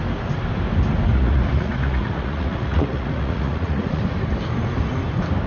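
Outdoor city ambience: a low, steady rumble of traffic with wind buffeting the microphone, and faint footsteps at walking pace.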